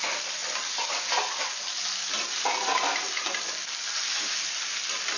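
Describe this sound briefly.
Flour-coated torpedo scad frying in hot oil in a wok, sizzling steadily, with a metal spatula scraping and clicking against the pan as the fish are turned and lifted.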